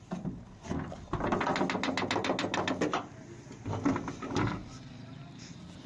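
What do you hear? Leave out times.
Sheet-metal panels and doors being handled and fitted: scattered knocks, thuds and metal rattles.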